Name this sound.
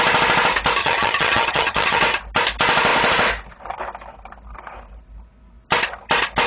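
paintball marker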